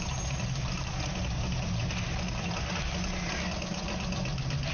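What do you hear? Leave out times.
Mirage Volcano show in full eruption: a loud, continuous deep rumble from its loudspeaker soundtrack and gas flame bursts.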